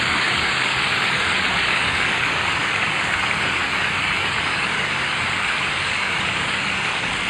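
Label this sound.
ambient noise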